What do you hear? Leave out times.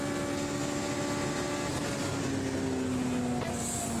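Honda Civic engine running hard at speed, heard inside the cabin over road noise.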